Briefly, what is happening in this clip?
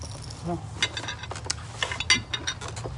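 Close-up chewing of a forkful of spicy raw salmon salad, a string of wet crunches and clicks from the mouth, over a low steady hum.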